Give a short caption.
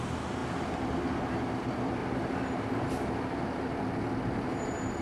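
Fire engine's diesel engine running as the truck pulls out.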